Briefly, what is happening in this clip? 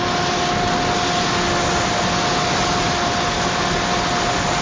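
Electric motor and propeller of an FPV fixed-wing model plane, picked up by its onboard camera: a steady whine at constant throttle over loud wind rush.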